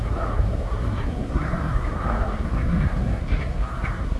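Distant animal calls: a run of short, harsh calls, one every half second to a second, with faint, short, high chirps between them, over a steady low rumble.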